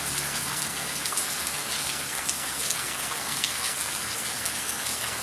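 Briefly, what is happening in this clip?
Heavy rain falling steadily, with sharp individual drops hitting.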